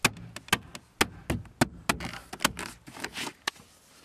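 Hard plastic interior trim panel being pushed and tapped into place, its clips catching: a run of about ten sharp clicks and knocks at uneven intervals, with short scraping rubs of plastic between them.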